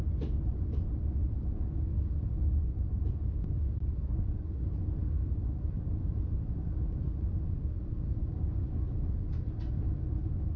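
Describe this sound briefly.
A BLS RABe 515 'MUTZ' electric multiple unit running, heard from the driver's cab.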